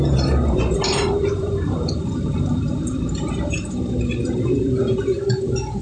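Fork and spoon handled over dinner plates, with two sharp clinks, one about half a second in and one near the end, over a low steady background murmur.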